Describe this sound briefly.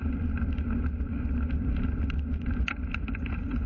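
Cyclocross bike rattling and rumbling over dirt path, cobbles and grass, picked up by a camera mounted on the bike, with frequent sharp clicks and knocks from the bike and wind on the microphone.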